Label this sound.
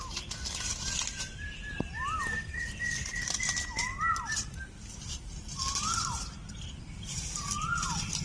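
rustling leaves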